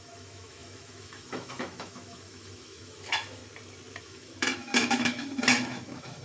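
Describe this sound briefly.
Aluminium pressure cooker lid being handled, set on the pot and locked into place. A few separate metal clicks come first.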